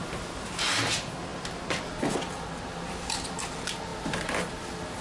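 2-inch spring clamps being squeezed open and clipped onto the edge of a wooden easel frame, making a scatter of short clicks and snaps with a louder clatter about half a second in.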